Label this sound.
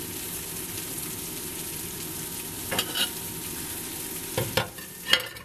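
frying pan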